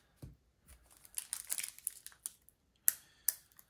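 Pokémon trading card packs and cards being handled: foil wrapper crinkling and card stock rustling, in a string of short, irregular rustles and light snaps.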